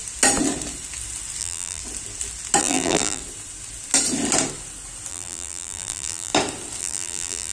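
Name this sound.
stir-frying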